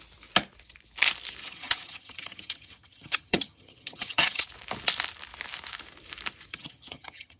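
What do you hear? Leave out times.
Close-up crunching of pieces of chalk being bitten and chewed: irregular crisp snaps and crumbles, several sharp ones standing out above a softer grinding.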